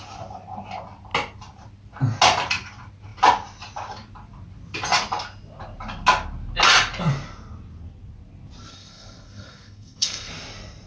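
Irregular sharp plastic clicks and knocks, about half a dozen spread a second or so apart, as clip-on plastic cover plates are pressed into a wall-mounted TV bracket arm, with faint rustling between them.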